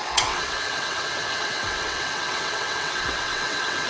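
KitchenAid Classic Plus stand mixer running steadily, its flat beater working cream cheese batter while an egg is added. A single click comes about half a second in, after which a steady high motor whine holds.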